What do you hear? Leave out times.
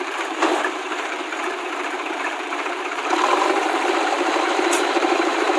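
Diesel engines of a Swaraj tractor and a JCB 3DX backhoe loader running, with irregular knocks and rattles from the machines working as the trolley is loaded with soil.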